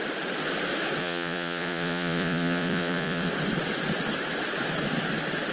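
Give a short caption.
Mountain stream rushing over rocks, a steady, even rush of water.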